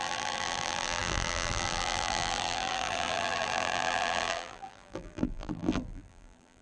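Hair dryer blowing, a steady noisy rush of air with a hum in it, heat-setting a fresh coat of acrylic paint; it cuts off suddenly about four and a half seconds in, followed by a few light knocks.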